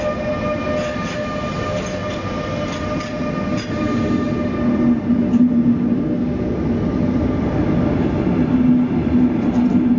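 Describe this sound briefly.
DB class 182 (Siemens Taurus) electric locomotive pulling away past.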